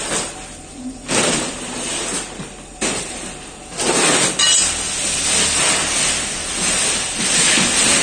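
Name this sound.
plastic sacks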